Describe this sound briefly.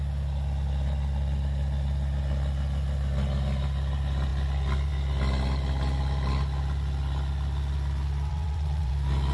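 Small crawler bulldozer's diesel engine running steadily as the machine pushes and spreads loose soil.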